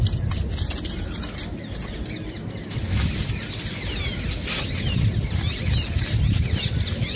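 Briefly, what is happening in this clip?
Aluminium foil crinkling as it is pressed over small glasses.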